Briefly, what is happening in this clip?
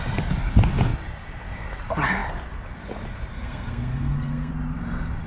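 Knocks and rubbing from the camera being handled and moved.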